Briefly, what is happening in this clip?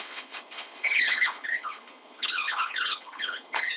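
High-pitched, squeaky voice sounds in short bursts that bend up and down in pitch, about half a dozen times.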